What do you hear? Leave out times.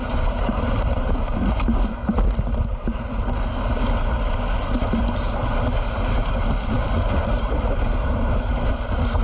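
Dog sled moving along a groomed snow trail: a steady rushing and scraping of the runners over packed snow, mixed with wind on the microphone.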